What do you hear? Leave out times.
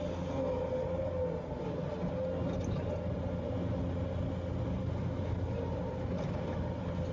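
Bobcat skid-steer loader's engine running steadily at working speed, heard from inside the cab, with a higher whine that wavers slightly in pitch.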